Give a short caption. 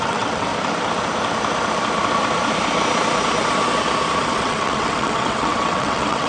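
Volvo D13 inline-six diesel engine idling steadily on a test stand.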